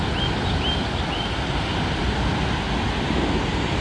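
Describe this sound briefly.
Steady rushing roar of the high, heavy-flowing Coban Sriti waterfall, a plunge of about 120 m, heard across the gorge.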